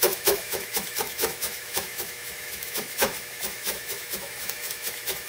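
Felting needle stabbing repeatedly through wool into a burlap-covered felting pad: soft, quick pokes about three to four a second, faint, a few louder than the rest.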